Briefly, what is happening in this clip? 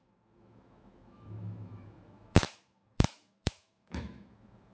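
A series of about eight sharp electrical snaps at irregular intervals.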